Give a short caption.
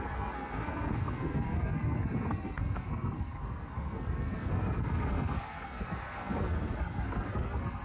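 Wind buffeting the microphone over city street traffic, a steady low rumble, with a faint steady tone and a couple of brief clicks.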